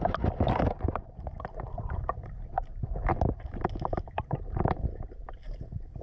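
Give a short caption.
Underwater recording.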